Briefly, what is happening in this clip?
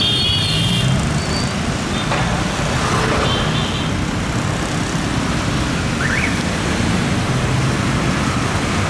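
Street traffic with motorcycles and taxis passing, a steady engine rumble throughout.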